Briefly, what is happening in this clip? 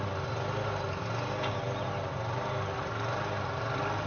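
A steady low mechanical hum.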